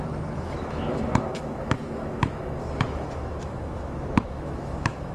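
A basketball bounced by hand: six sharp thuds, four about half a second apart, then two more spaced further out.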